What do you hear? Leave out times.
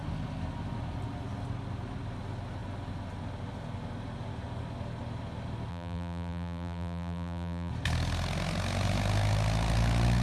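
Tow-behind wood chipper's engine running at idle.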